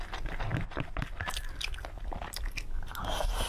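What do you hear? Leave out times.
Close-miked eating: chewing mouthfuls of rice with wet mouth sounds, with a metal spoon clicking and scraping against a plastic food box in short sharp strokes.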